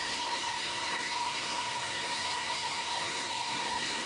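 Steady whirring drone of running machinery, several held tones over an even hiss, unchanging throughout.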